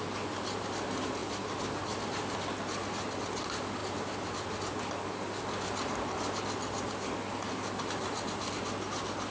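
A raw potato being grated by hand on a flat stainless steel grater: a continuous run of faint, repeated scraping strokes.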